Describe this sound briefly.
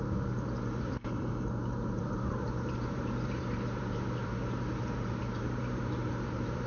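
Aquarium equipment running: a steady trickle of moving water over a low, even hum.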